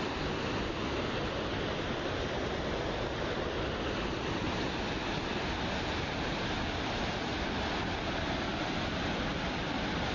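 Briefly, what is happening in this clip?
Whitewater of a mountain river rushing over boulder rapids: a steady, even rushing noise.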